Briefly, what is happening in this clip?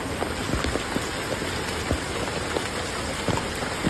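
Steady rain: an even hiss, with scattered sharp drops striking close by at irregular moments.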